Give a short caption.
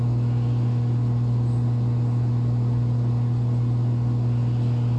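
A steady low hum over a faint even hiss, with no change in pitch or level, the kind of drone a running fan or appliance motor gives.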